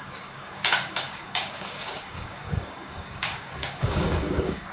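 Cardboard pieces being handled on a work table: a few light knocks and rustles, then a brief scrape about three and a half seconds in.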